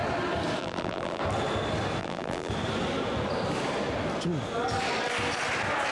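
Basketball bounced on a hardwood court floor, with a steady background of voices and chatter in the gym.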